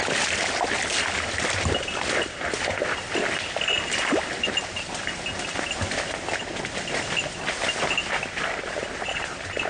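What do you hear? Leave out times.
Footsteps and rustling through dry reeds and shallow muddy water as a hunter and his dog work the cover: a dense, irregular run of crackles, snaps and small splashes.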